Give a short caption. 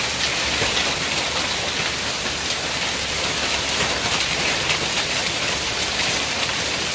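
Heavy rain mixed with hail falling on wooden tables, benches and planter boxes: a steady, dense hiss.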